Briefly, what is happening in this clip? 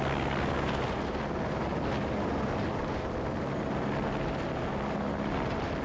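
Airbus AS350 B3 Esquilo helicopter running: a steady din of turbine and rotor.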